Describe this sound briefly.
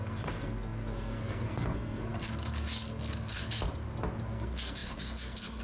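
Emery cloth rubbed by hand in the bearing bore of a Ford Fiesta ST steering knuckle, cleaning it before a new wheel bearing is pressed in.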